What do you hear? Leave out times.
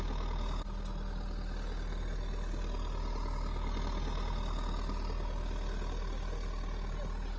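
Sherp amphibious ATV diesel engines idling close by, a steady low drone.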